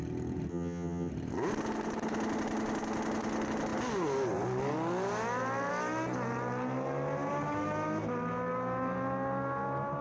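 Two drag-racing motorcycles, a Suzuki Katana and a turbocharged Harley-Davidson V-Rod, running steadily at the start line, then launching hard about a second in. They accelerate away at full throttle, the engine pitch climbing again and again as they shift up through the gears.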